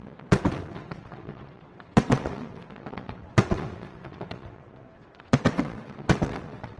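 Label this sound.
fireworks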